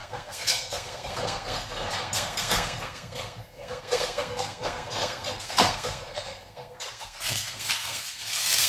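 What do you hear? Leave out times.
Sizzix Big Shot die-cutting machine being hand-cranked, with steady grinding and frequent clicks as the cutting plates pass through the rollers.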